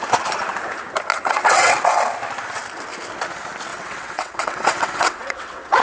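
Irregular sharp clicks, knocks and scuffing as an airsoft player moves through dry leaf litter, his rifle and gear knocking about. The sound cuts off abruptly about five and a half seconds in.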